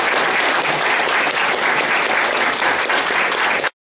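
Audience applauding steadily after a speech, then cutting off suddenly near the end.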